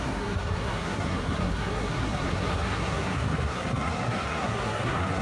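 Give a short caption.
A car driving along a city street, with a steady rumble of road and tyre noise.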